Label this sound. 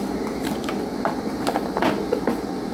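plastic bag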